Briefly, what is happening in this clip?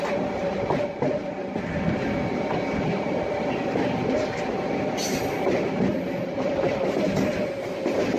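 SuperVia Série 500 electric multiple unit running at speed, heard from the car's side window: continuous rail rumble with a steady whine and a few sharp clacks from the wheels.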